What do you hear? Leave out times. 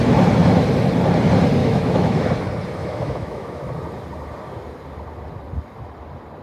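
Diesel multiple-unit passenger train running through the station at speed without stopping.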